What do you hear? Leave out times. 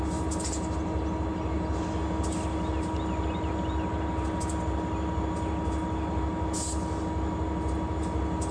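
Diesel locomotive heard from inside its cab.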